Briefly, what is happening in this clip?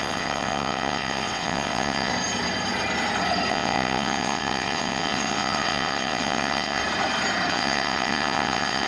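Truck-mounted borewell drilling rig running steadily while drilling, with a loud rush of compressed air blowing rock dust out of the bore and a high whine over it.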